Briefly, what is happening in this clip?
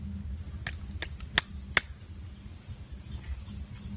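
Grilled crab shells cracking as they are broken open by hand and bitten.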